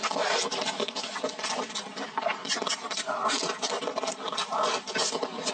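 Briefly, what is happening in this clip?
Close-miked eating sounds of spicy fried rice noodles and a meat pie: wet chewing, lip smacks and slurps, a dense run of quick mouth clicks.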